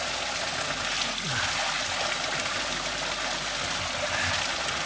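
Spring water bubbling up out of the ground and running off as a stream, a steady rushing of water.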